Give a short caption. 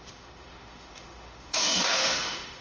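Ring-pull tin can being opened by hand: a few small metallic clicks.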